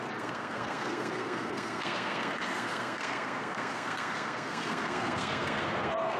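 Ice hockey play: skates scraping the ice, with sharp clacks of stick and puck a little over one and a half seconds in and again at three and a half. A louder stretch of skate and stick noise comes as players scramble at the goal crease, and a short high whistle sounds near the end as play stops.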